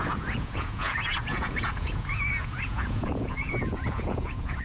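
A flock of domestic geese honking and calling in short, scattered calls as they walk, over a steady low rumble of wind on the microphone.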